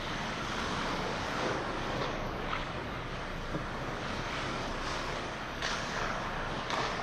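Pickup hockey play: a steady rushing noise with a few sharp clacks of sticks on the puck, the loudest about five and a half seconds in and another about six and a half seconds in.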